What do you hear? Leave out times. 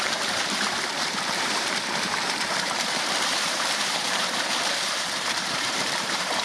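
Water gushing and splashing steadily from a strong outflow churning into a shallow pool.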